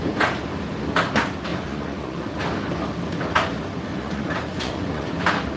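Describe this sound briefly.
Indesit IDC8T3 8 kg condenser tumble dryer running, a steady low rumble and hum from the turning drum, with irregular clicks and knocks as the load tumbles inside.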